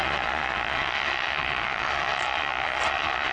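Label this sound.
jet airliner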